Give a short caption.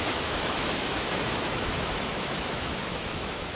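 Small waterfall splashing down a rock face, a steady rush of falling water.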